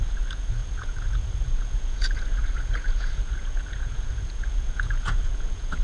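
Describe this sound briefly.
Kayak paddle strokes on calm creek water: light splashing and dripping with occasional small knocks, over a steady low rumble.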